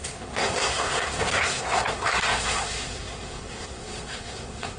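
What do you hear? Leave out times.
Sheets of paper being handled: a few crisp snaps and crackles.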